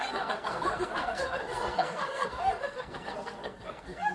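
Live audience laughing, many voices chuckling and tittering over one another, thinning out toward the end.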